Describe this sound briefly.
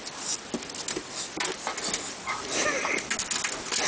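Clumber spaniel puppy's paws and claws tapping and scrabbling on a hard floor and mirror as it plays.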